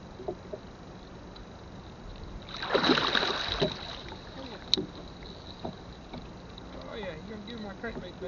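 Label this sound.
fish splash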